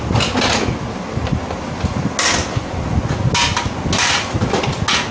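Plastic housing of an Epson L565 printer knocking and scraping as its scanner unit is lifted and the body handled: several short clatters and scrapes.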